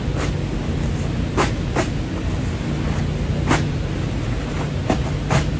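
Short scratchy rustles of a sheet being folded by hand on the ground, about seven of them spread unevenly over a few seconds. A faint steady low hum runs underneath.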